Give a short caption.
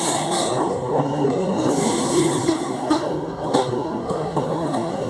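Heavy freight train rolling slowly over a steel trestle bridge: a steady rumble of wheels on rail.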